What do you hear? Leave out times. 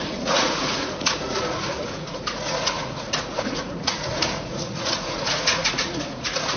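Workers' hand tools scraping and knocking on wet concrete in irregular strokes as a fresh road slab is spread and levelled, with a bird calling briefly.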